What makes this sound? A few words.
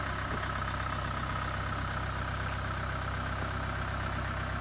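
car engine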